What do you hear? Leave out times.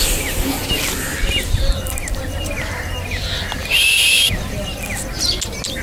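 Small birds chirping now and then, with scattered sharp clicks of footsteps on a sandy dirt lane.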